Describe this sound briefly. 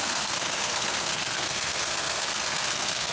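Soudronic FBB 400 can body welder line running in production: a loud, steady, dense mechanical clatter of the bodymaker with its conveyor carrying welded can bodies to the curing oven.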